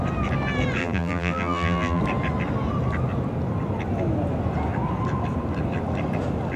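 Mallard ducks quacking in a long run of short calls, over a steady low background noise.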